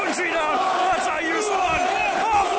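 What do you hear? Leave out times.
Football crowd in a packed stand singing and shouting after a home goal, many voices at once with nearby fans yelling over the mass of sound.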